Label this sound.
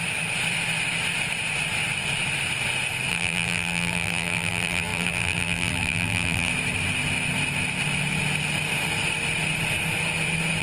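car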